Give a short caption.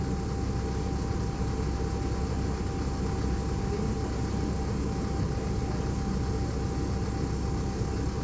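Mercedes-Benz O500U city bus's diesel engine idling steadily while the bus stands still, heard from inside the passenger cabin.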